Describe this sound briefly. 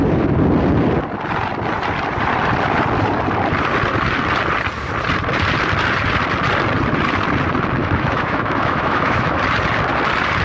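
Wind rushing over the microphone of a moving vehicle, with the vehicle's road noise beneath; a steady noisy rush.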